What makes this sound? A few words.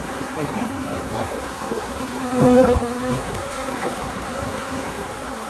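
honeybee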